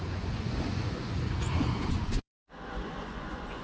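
Steady, low outdoor background noise with wind on the microphone. About two and a half seconds in it drops out to dead silence for a moment, then gives way to quieter room tone.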